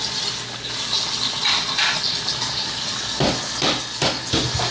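A pot of crab and shrimp in coconut milk boiling hard, bubbling with a steady hiss, with about six short, sharp pops or knocks through the middle and second half.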